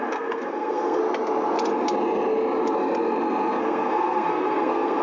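A model garden-railway locomotive's electric motor and gear drive running steadily, heard from on board with its wheels rolling on the track. The running noise carries a steady whine, with a few sharp clicks between about half a second and two and a half seconds in. It grows fuller and a little louder about half a second in, as the train runs into a tunnel.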